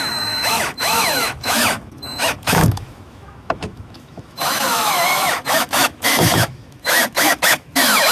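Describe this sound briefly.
Power drill running in repeated stop-start bursts, its motor whine sweeping up and down in pitch as it spins up and slows.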